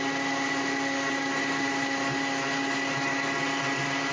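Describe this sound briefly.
Countertop blender running steadily at one high speed with an even motor whine, puréeing a liquid marinade of parsley, lemon juice and oil.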